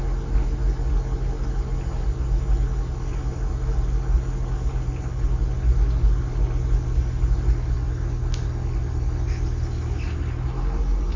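Car in motion: a steady low engine hum with road rumble. The engine note drops about ten and a half seconds in.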